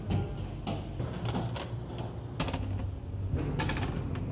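Bakery workroom clatter: irregular clicks and knocks, as of metal baking trays and equipment, over a steady low machine hum.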